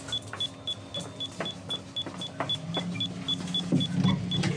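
Phone EMF-meter app beeping steadily, short high beeps about four a second, over a low hum. Two knocks near the end.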